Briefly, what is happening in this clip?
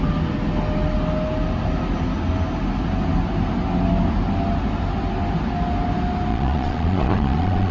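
Electric commuter train running, heard from inside the front cab.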